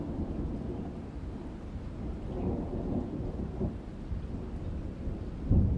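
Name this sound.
thunderstorm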